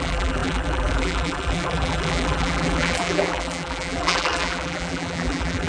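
Steady rush of storm wind and heavy sea with a low rumble underneath, broken twice by a loud splash as waves crash over a ship's bow, about two and a half and four seconds in.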